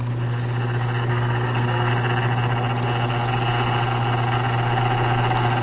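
Wood lathe running with a steady hum while a cloth rubs paste wax onto the spinning bowl.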